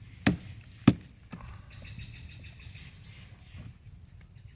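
Wooden baton knocking on the back of a Fiskars hatchet to drive it through a piece of firewood and split it. Two sharp knocks about half a second apart are followed by a softer third, then a pause.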